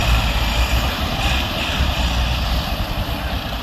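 Tractor diesel engines running hard under load as they haul a trolley heavily loaded with sugarcane. The sound is a steady, deep rumble.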